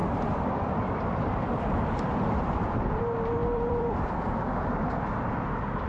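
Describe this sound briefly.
Steady, loud rush of road traffic and wind noise from riding a bicycle alongside a busy multi-lane road.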